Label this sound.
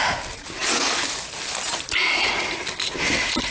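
dog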